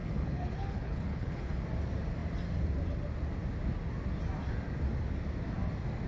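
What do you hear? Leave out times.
Steady low rumble of wind on the microphone of a camera mounted on a swinging Slingshot ride capsule, with faint voices murmuring now and then.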